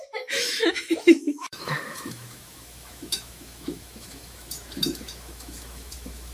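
A young child's high voice giggling and squealing for about two seconds, then cut off abruptly. Faint room tone follows, with a few soft clicks and a low hum.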